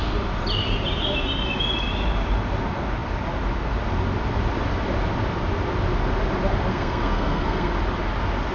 Neue Maastrichter Str., Köln - bird, train, street ambience
early morning street ambience, a bird in the tree, a train passes-by
(Sony PCM D50)
3 March, 18:35